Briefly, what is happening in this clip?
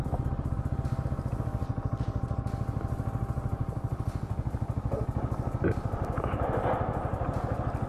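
Bajaj Pulsar NS200's single-cylinder engine running at low revs, with even, rapid exhaust pulses.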